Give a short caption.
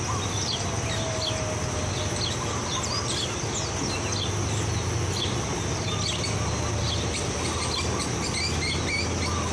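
Many small birds chirping and tweeting, over a steady high insect buzz and a low rumble.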